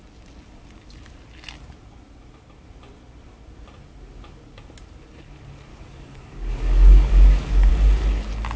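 Hot water poured from a gooseneck kettle onto ground coffee in a paper pour-over filter. It is faint at first with a few small clicks, then swells to its loudest for about two seconds starting some six seconds in, with a deep rumble under the pour.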